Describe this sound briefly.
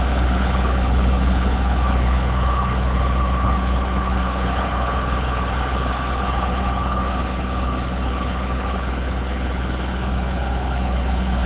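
Kubota compact tractor's diesel engine running steadily under load while the tractor works a dirt trail with its front loader and rear box scraper.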